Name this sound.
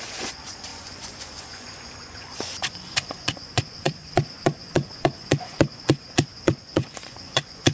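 mortar and pestle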